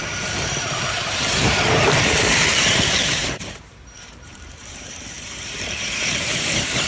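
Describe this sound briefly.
Electric 8x8 RC crawler truck driving over the forest floor: a steady faint motor whine under the rustle and crunch of moss and twigs beneath its tyres.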